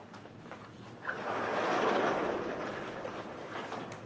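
A sliding classroom blackboard panel rumbling as it is moved, swelling for about a second and then fading over the next.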